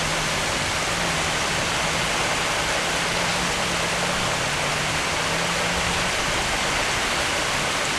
Dekerta, Kraków, Poland - (812 XY) Heavy rain with hailstone
Recording of heavy rain with hailstone.
Recorded with Rode NT4 on Sound Devices MixPre3-II.
województwo małopolskie, Polska, 24 June